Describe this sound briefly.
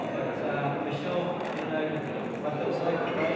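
Speech only: a man talking into a handheld microphone, his words indistinct.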